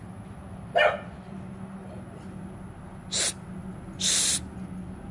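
A dog barks once, short and loud, about a second in. Two brief hissing sounds follow a couple of seconds later.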